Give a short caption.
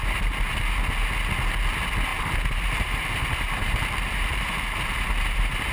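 Steady wind rush and road noise from a car driving at highway speed, picked up by a camera mounted on the car, with a low rumble and an even hiss throughout.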